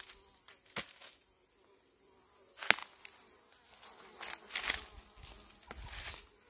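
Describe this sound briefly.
An insect buzzing close by over a steady high-pitched hiss, with scattered sharp clicks and a few soft low thumps.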